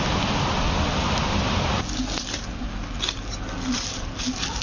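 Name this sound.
packaging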